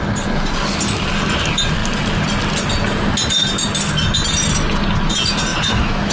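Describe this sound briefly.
Raw minced-meat patties sizzling in hot oil in a non-stick frying pan.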